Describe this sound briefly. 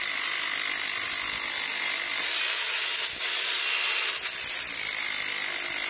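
1800 W electric demolition hammer breaking concrete, a continuous loud hammering with a high whine that comes and goes several times.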